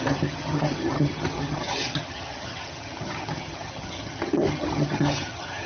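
Steel spoon stirring boiling milk and rice in a steel pot, with small scattered clinks and one sharp knock of the spoon against the pot about four and a half seconds in.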